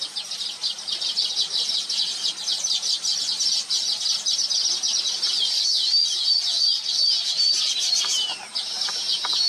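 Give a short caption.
Baya weaver colony chattering: a dense, continuous stream of rapid high chirps and ticks from males at their nests.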